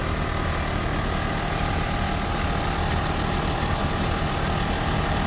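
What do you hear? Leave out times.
Airford 12V portable tire air compressor running steadily while inflating a car tire.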